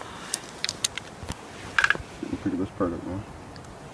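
Light clicks and knocks of a crossbow being handled, with one sharp click about two seconds in. A faint low murmur of voice follows.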